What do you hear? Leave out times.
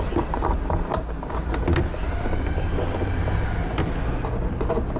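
Hands pushing a thin LED-strip wire into the gaps of a car's plastic center-console trim: scattered clicks, taps and rustles of wire against hard plastic, with a few sharper knocks.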